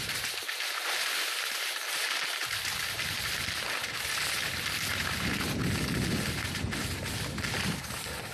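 Skis sliding and scraping over packed snow, a steady crackling hiss, with wind rumbling on the microphone at times, strongest about five and a half seconds in.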